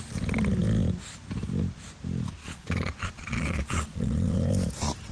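English bulldog making low growling grunts and heavy breathing in short irregular bursts, about two a second.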